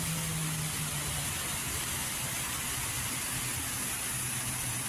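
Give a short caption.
The Falls of Falloch waterfall rushing: a loud, steady, even noise of falling water that does not change.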